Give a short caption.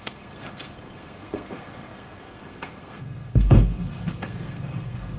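Vinyl record sleeves being flipped and pulled from a crate, with faint taps and rustles.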